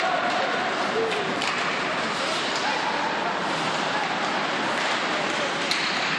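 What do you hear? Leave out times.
Echoing din of an ice hockey game in a rink: spectators' voices mixed with skating and play noise, cut by repeated sharp knocks of the puck and sticks against the boards.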